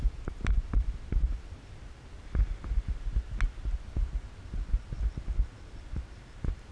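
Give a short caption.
Irregular low rumbling and thumping of wind buffeting and road bumps on an action camera mounted on a moving bicycle.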